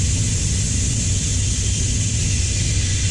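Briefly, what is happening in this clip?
Diesel-hydraulic engine of a DB Class 294 locomotive running with a steady low rumble, heard from the cab while the locomotive moves slowly.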